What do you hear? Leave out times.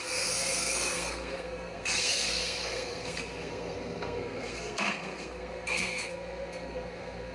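An M7 commuter railcar's steady running rumble. Over it.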